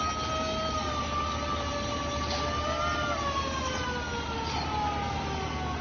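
Camera drone's propellers whining with sustained tones that drift slowly in pitch, briefly splitting into two close pitches and sliding lower later on, over a steady low hum.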